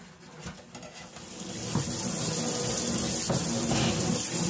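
Water running from a tap into a sink, building up about a second in and then steady, with two short knocks.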